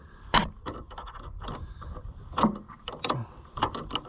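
Irregular metal clinks and knocks, the loudest about half a second in, as a pickup's battery cable terminal is fitted and tightened onto the battery post.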